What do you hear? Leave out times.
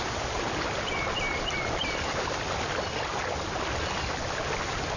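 Steady wash of water with birds chirping over it.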